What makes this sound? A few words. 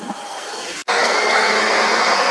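tuk-tuk engine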